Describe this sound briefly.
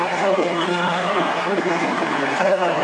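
Crowd of swimmers' team-mates and spectators cheering and shouting on racing swimmers, many voices yelling over one another, loud and steady throughout.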